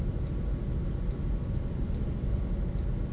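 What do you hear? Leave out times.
Steady engine drone and road rumble heard inside the cab of a vehicle cruising on a highway, with an even low hum that does not change.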